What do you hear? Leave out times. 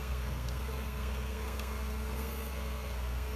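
Cat 316E excavator's diesel engine running steadily under load.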